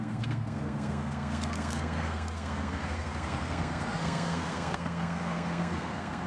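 Steady low drone of road traffic and vehicle engines, with a few held low pitches that shift slightly about half a second in and again around three and a half seconds in.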